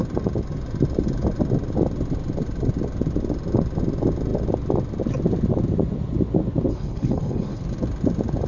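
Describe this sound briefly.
Road and engine noise heard inside a car's cabin while driving in slow traffic: a steady low rumble with a constant rough crackle over it.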